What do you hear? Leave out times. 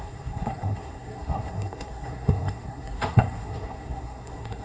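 Silicone spatula stirring thick rice porridge in a small pot on a gas stove, over a low steady rumble with scattered light taps against the pot.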